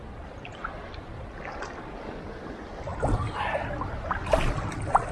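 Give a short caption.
Sea water sloshing and splashing around a person wading chest-deep, with wind buffeting the microphone.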